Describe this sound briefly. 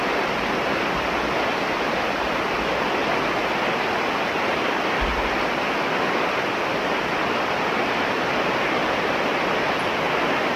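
Beaver-pond water rushing steadily out through a freshly blasted breach in the dam, draining the pond.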